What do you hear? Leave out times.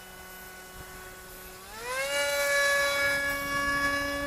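Small electric RC jet's 2200kv Turnigy brushless outrunner motor and propeller whining in flight.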